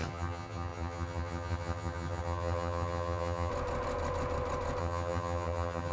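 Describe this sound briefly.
Juki sewing machine running steadily, stitching a seam through layers of cotton fabric and lining.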